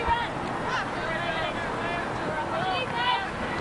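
Short, scattered shouts and calls from footballers on the pitch over a faint, steady stadium background.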